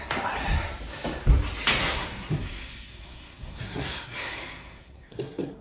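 Irregular thumps and rustling picked up by a clip-on microphone on a man's shirt as he comes up off the floor after a set of push-ups. The strongest thump is about a second in, and the last few thumps are fainter.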